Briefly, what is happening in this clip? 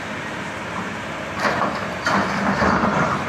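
Kobelco SK200 hydraulic excavator running steadily while it breaks down a house's masonry walls, with repeated sudden crashes and clatter of falling wall and rubble over the engine noise.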